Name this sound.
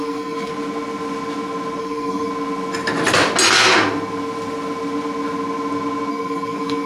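MIG welder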